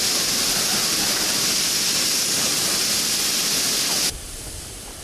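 A loud, steady rushing hiss that cuts off suddenly a little over four seconds in, leaving a much fainter hiss.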